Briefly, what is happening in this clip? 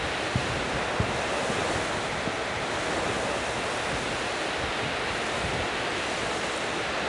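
Ocean surf washing onto a beach, a steady rush of waves.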